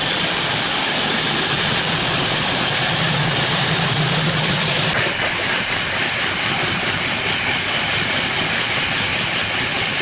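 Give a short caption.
Ninja press-top blender motor running steadily, blending runny crepe batter.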